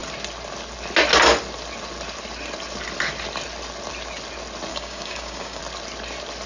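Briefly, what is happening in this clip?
Browned ground beef sizzling faintly and steadily in an enamelled pot on a gas burner.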